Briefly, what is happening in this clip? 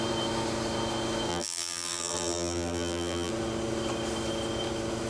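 Hydraulic trap hauler pulling in a sablefish trap line, running with a steady mechanical whine.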